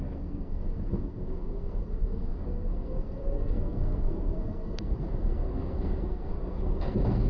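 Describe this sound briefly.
R62A subway car pulling out and accelerating.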